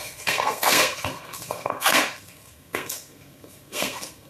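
A sheet face-mask packet being torn and crinkled open: two sharp rips about a second apart, then a couple of softer rustles.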